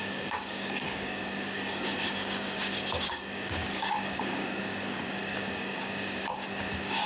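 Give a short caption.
Kitchen knife dicing radishes on a wooden cutting board: irregular crisp taps as the blade cuts through the radish and meets the wood, with a faint steady hum underneath.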